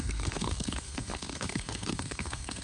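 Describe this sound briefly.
Heavy rain falling, with dense close raindrop ticks, and a loaded truck's diesel engine rumbling low underneath.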